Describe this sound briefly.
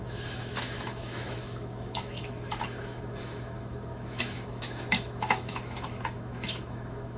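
Light scattered clicks and rattles of plastic and metal pop-up drain parts being handled and fitted together, the perforated clevis strap and pivot rod being pushed onto their clip, over a steady low hum.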